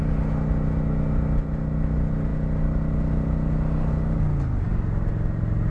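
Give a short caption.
Kawasaki Vulcan 900 V-twin motorcycle engine pulling away.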